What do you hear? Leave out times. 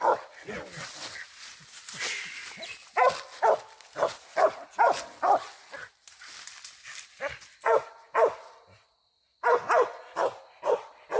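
Squirrel dog barking steadily up a tree, the chop of a dog that has treed a squirrel.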